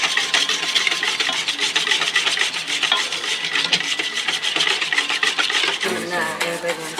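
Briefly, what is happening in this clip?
Wire balloon whisk beating pancake batter in a stainless steel bowl: rapid, steady scraping and rattling of the wires against the metal.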